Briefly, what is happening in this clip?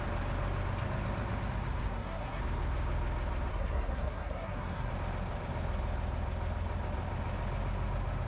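Fendt Favorit 611 tractor's diesel engine running steadily under way, heard from inside the cab.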